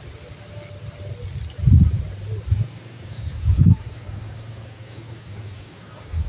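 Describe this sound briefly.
Steady, high-pitched trill of insects, unbroken throughout.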